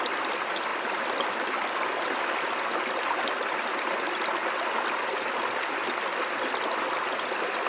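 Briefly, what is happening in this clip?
Small forest stream running over a low cascade: a steady rush of water that starts and cuts off abruptly.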